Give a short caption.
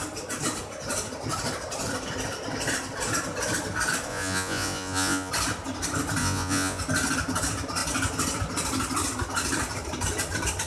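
Chevrolet Corvette C3's V8 engine idling steadily, with a dense, rapid pulsing.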